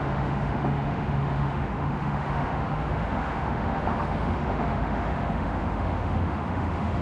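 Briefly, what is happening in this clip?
Steady rumble and hiss of distant road traffic.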